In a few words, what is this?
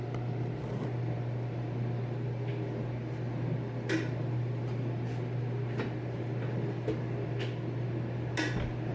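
kitchen appliance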